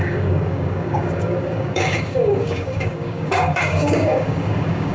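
A steel ladle scraping and knocking against an aluminium cooking pot as raw rice is stirred into fried vegetables. There are three sharp knocks, one about two seconds in and two close together about three and a half seconds in.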